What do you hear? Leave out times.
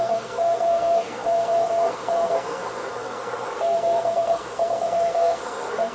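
Morse code (CW) received on a Yaesu FTDX-1200 transceiver on the 40-metre band: one steady mid-pitched beep keyed on and off in dots and dashes over band hiss, with short pauses between groups. The sending station is signing off ("see you soon, 73").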